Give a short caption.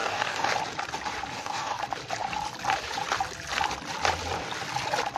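Hands crumbling soft white lumps into a basin of muddy water: gritty crackling crumbles with water trickling, dribbling and splashing as the bits fall in and the hands work the water.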